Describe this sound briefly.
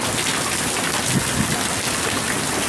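Steady rain falling, an even hiss with scattered individual drops heard close by.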